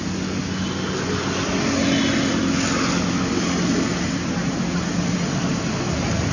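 A steady engine drone with a low hum over a wide hiss, growing slowly louder.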